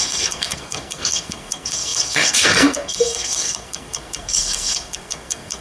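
Clock ticking, rapid and even at several ticks a second, counting down a timed drawing. About two seconds in, a short, louder rush of noise cuts across the ticking.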